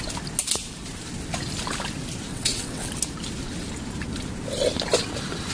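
Wet mangrove mud and shallow water being worked by hand: irregular squelches, sucks and small splashes over a steady trickling, watery background.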